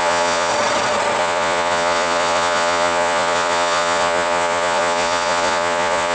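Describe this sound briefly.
A belt-driven wood lathe runs steadily on its electric motor with a rattle and hum. At times a hand-held turning chisel cuts the spinning wooden vase.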